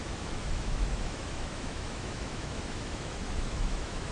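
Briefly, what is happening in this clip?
Steady hiss of background noise, with a few brief, faint low thumps.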